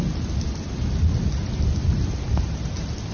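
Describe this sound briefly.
Steady rain hissing down.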